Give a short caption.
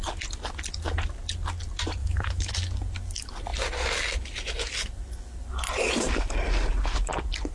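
Close-miked biting and chewing of juicy watermelon flesh: wet crunching and crackling throughout, with the spoon scraping into the melon.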